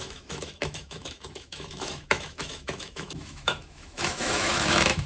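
A mixing utensil clicking and scraping rapidly against a glass bowl as a thick butter, sugar and egg almond cream is stirred. About three and a half seconds in, plastic cling film is pulled from its roll and stretched over the bowl, crackling, loudest near the end.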